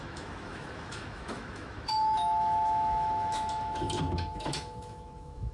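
Two-note ding-dong door chime of a hotel room, a higher note followed by a lower one, both ringing on and fading slowly: the sign that room service has arrived with breakfast. A few soft thumps follow.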